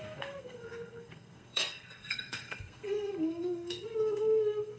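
Spoons and forks clinking and scraping on ceramic dinner plates, with one sharp clink about two seconds in. Someone hums a slow tune throughout, louder in the second half.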